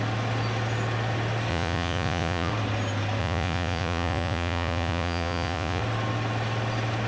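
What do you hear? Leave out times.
Crawler bulldozer's diesel engine running steadily while dozing clay, heard from the operator's seat: a loud, low, continuous drone whose pitch shifts slightly a couple of times.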